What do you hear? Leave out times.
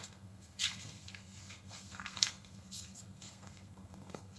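Thin paper pages of a soft-cover booklet being turned by hand.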